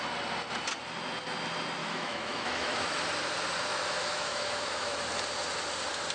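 Wheeled forestry harvester's diesel engine running steadily, a continuous mechanical hum.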